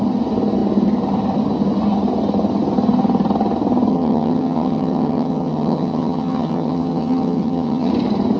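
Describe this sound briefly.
Steady running of aircraft engines.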